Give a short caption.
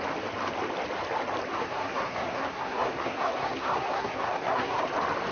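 Creek water rushing steadily through an aluminium gold-panning sluice box, with a few sharp ticks.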